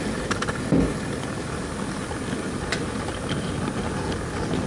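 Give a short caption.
Model railway wagons running along the layout track: a steady low rumble of wheels and running gear with scattered light clicks.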